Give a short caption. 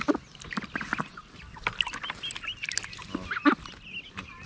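Young hens clucking and cheeping with duck quacks among them, and scattered short taps of beaks as the birds peck food from a bowl.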